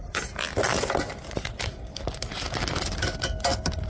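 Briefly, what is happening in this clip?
Handling noise around a truck's underside: scattered sharp clicks, knocks and scrapes as a hand works at a sensor and its pin connector.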